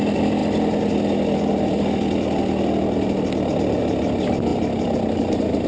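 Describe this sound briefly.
Dirt bike engine running steadily while riding along a trail.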